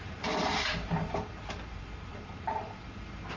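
Cordless drill running in one short burst as it backs the screw out of a wooden drawer knob, followed by a few light clicks and knocks on the wood.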